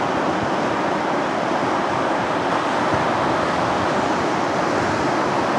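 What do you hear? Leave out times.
Surf of a stormy sea breaking on a sandy beach: a steady rush of waves.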